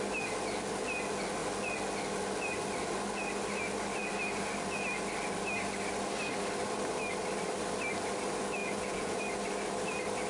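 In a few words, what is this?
chirping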